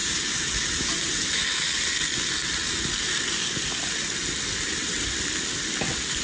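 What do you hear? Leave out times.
Beef steaks searing in hot oil in a cast-iron pan, a steady sizzle with a few sharp clicks.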